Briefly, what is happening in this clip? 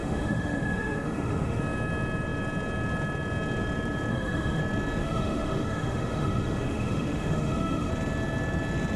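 Tour helicopter's turbine engine and rotor running steadily, heard from inside the cabin: loud, even noise with several steady high whining tones over it.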